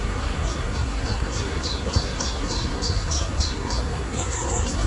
Lindlarer Str., Lohmar, Deutschland - Bienen im Weissdorn, Vögel mit Kreissäge
It is located near a forest and a field. The bees enjoy themselves in the hawthorn. Recordet with Zoom H4n on bench in our garden.